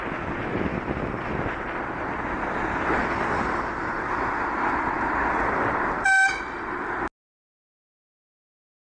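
Steady wind and road noise on a moving bicycle, broken about six seconds in by one short horn toot. The sound cuts off abruptly about a second later into silence.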